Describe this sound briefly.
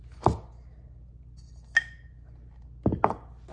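A cardboard cereal box and its plastic liner bag being torn open and crinkled, with a few single knocks.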